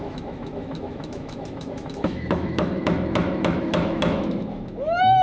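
Anyang self-contained air power hammer running, its ram striking in a steady series of sharp blows at about three a second. Near the end a person gives a loud whooping call that rises and falls in pitch.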